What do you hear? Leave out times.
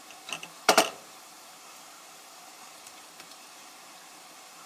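Pans of vegetables and meat sizzling softly on the stove.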